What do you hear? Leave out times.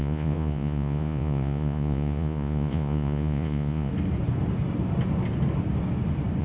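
Minuetto diesel multiple unit running at steady speed, heard inside the passenger cabin: a steady low engine drone mixed with the rumble of the wheels on the rails.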